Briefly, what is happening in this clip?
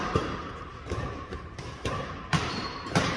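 Badminton rally: sharp racket-on-shuttlecock hits and thuds of players' footwork in quick, irregular succession, echoing in a large hall.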